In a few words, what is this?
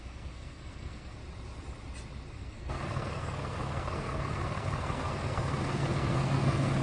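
truck engine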